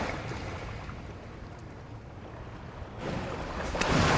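Sea waves washing onto a beach: one surge fades away over the first couple of seconds, and a new wave builds and breaks near the end.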